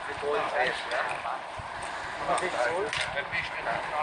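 Indistinct chatter of several men's voices, with no clear words, and a brief sharp click about three seconds in.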